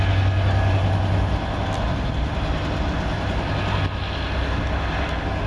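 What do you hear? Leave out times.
Class 67 diesel locomotive's EMD two-stroke V12 engine.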